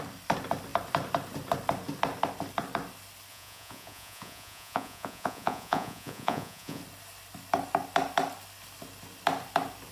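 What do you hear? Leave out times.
Shredded pork ham frying in a pan: a steady sizzle under runs of rapid scraping clicks as a utensil stirs and turns the meat against the pan.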